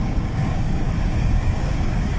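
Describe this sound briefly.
Steady engine and road-tyre noise heard from inside the cabin of a large vehicle driving through a road tunnel. It is a constant low rumble that holds even throughout.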